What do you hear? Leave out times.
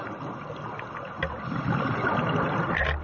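Scuba breathing through a regulator underwater.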